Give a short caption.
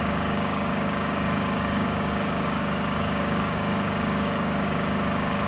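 16mm film projector running steadily, a constant mechanical hum with no change in speed.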